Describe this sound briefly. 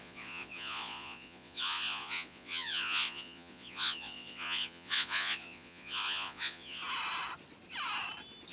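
Babbler nestlings begging in the nest.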